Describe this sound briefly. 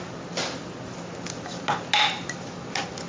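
Sharp taps of a striker on a metal leatherworking tool driven into a leather watch strap, each with a brief metallic ring.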